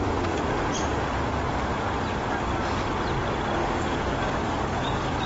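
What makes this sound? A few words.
outdoor ambience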